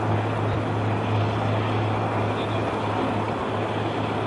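A boat's engine running with a steady low drone, over a constant rushing of wind and water.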